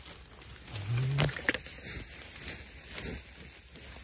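Digging a wild bamboo shoot out of dry leaf litter and soil by hand: a couple of sharp knocks and rustling. About a second in there is a short, low voice-like grunt.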